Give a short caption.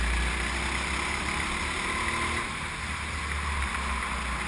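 Go-kart running at speed around a track, heard from a camera mounted on the kart, with a low rumble of wind buffeting the microphone that comes and goes.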